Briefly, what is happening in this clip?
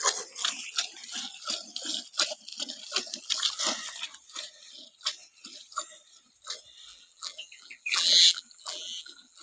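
Cow being milked by hand: a quick, uneven run of faint squirts of milk into a steel pail.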